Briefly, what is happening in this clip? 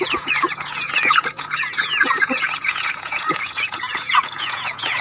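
A flock of young white broiler chickens and ducklings calling all through while they feed: many short, high peeps and clucks overlapping.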